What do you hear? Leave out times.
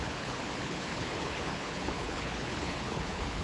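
Brandenberger Ache, a fast-flowing Alpine river, rushing steadily below the bridge as an even hiss.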